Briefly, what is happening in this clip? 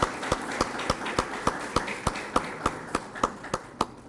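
Audience applauding.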